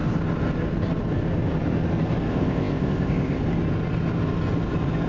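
A vehicle driving along a sealed highway, heard from on board: a steady low engine drone with tyre and wind noise.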